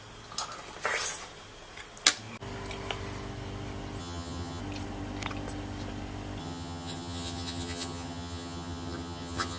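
Spoon clicks and chewing of a mouthful of the creamy prawn and egg salad. About two and a half seconds in, the sound cuts to a steady refrigerator hum with a few light clicks.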